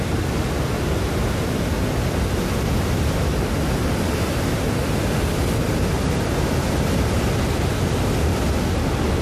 Soundscapes > Nature
Sea breaking on shore early evening Escarpa Madeira November 2024
Sea breaking on shore early evening Escarpa Madeira - recorded on iPhone SE
Beach, Evening, Madeira, Ocean, Waves